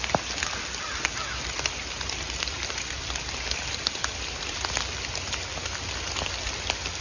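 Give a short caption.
Steady rain falling, with scattered sharp drop hits among the hiss.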